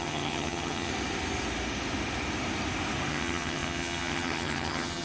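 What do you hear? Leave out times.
Triplex plunger-pump pressure washer, driven by a 3 HP electric motor, running steadily while its foam cannon sprays a continuous hissing jet of foam.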